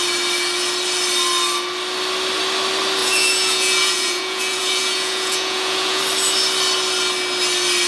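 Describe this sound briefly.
Table saw running with its blade cutting a 2x4 block as the piece is turned on a circle-cutting jig; a steady motor hum that wavers slightly in pitch, under a rasping cut that swells and eases as the wood is fed in.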